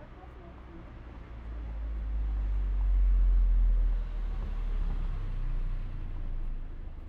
Ascolto il tuo cuore, città, I listen to your heart, city. - “Outdoor market on Saturday in the square at the time of covid19”: Soundwalk
“Outdoor market on Saturday in the square at the time of covid19”: Soundwalk
Chapter CXLIII of Ascolto il tuo cuore, città. I listen to your heart, city.
Saturday, November21th 2020. Walking in the outdoor market at Piazza Madama Cristina, district of San Salvario, two weeks of new restrictive disposition due to the epidemic of COVID19.
Start at 3:12 p.m., end at h. 3:42 p.m. duration of recording 30:19”
The entire path is associated with a synchronized GPS track recorded in the (kml, gpx, kmz) files downloadable here:
Piemonte, Italia, 21 November 2020